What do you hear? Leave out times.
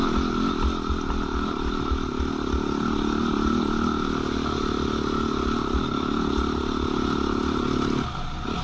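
Suzuki LTR 450 quad's single-cylinder four-stroke engine running under throttle while riding on sand.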